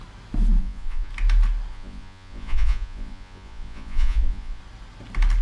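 Typing on a computer keyboard: short runs of keystroke clicks with pauses between them.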